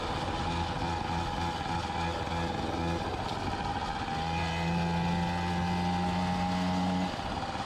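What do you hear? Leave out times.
Peugeot 103 moped's 49 cc two-stroke single-cylinder engine running while riding, its note steady with small throttle changes.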